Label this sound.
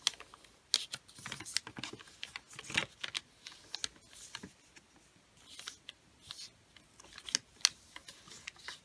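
paper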